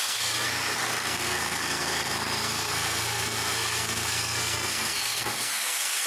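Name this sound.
jigsaw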